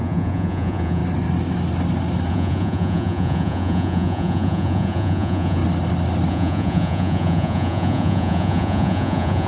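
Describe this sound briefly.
Kubota DC-105X combine harvester working a rice field.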